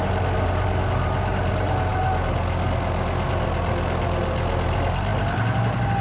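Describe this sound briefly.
Farm tractor engine running steadily as it drives.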